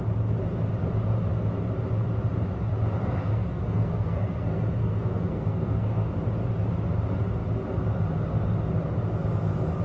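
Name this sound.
train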